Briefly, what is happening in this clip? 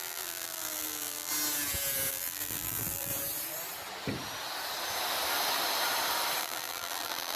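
Makita circular saw with a 1 mm cutting disc cutting through the van's sheet-steel roof.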